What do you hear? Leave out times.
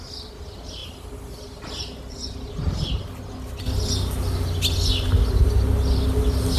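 Small birds chirping over and over.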